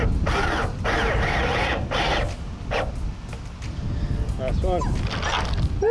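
Cordless driver running screws into metal roofing panels in about four short bursts, each half a second to a second long, over the first three seconds. Wind rumbles on the microphone throughout.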